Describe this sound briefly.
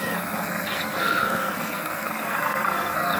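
Small birds calling.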